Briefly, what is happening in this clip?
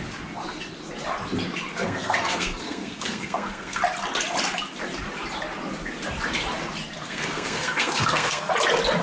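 People wading through water in a flooded mine tunnel: irregular splashing and sloshing of their steps.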